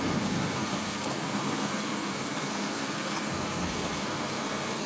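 Steady, even hiss of background noise, with one faint click about a second in.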